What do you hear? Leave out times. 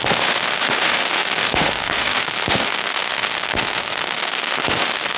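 Xplode Crossfire crossette firework going off. A couple of short pops come first.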